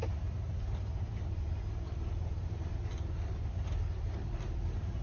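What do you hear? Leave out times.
Side-by-side UTV engine running steadily while driving, a loud, even low drone.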